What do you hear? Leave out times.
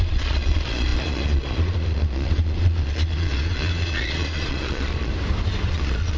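Intermodal well cars of a long freight train rolling past close by at steady speed: a continuous low rumble of steel wheels on the rails.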